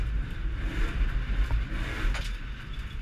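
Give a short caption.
Inside the cabin of a stripped-out BMW rally car driven hard: the engine revs up in repeated short climbs and drops back at each gear change, over steady road noise.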